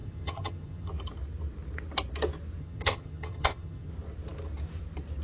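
Light metallic clicks and ticks, irregular and a fraction of a second to a second apart, as a small screwdriver works the screws of a Singer sewing machine's metal needle plate.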